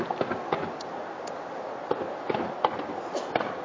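Fireworks going off: sharp pops and crackles over a steady background rumble, a quick cluster of them in the first second, then scattered single reports.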